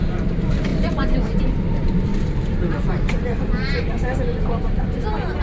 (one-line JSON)
{"title": "Hongkou District, Shanghai - Line 10(Shanghai metro)", "date": "2013-11-21 16:59:00", "description": "From East Nanjing Road to Tongji University station, The sound of the crowd, Train broadcast messages, Binaural recording, Zoom H6+ Soundman OKM II", "latitude": "31.27", "longitude": "121.49", "altitude": "9", "timezone": "Asia/Shanghai"}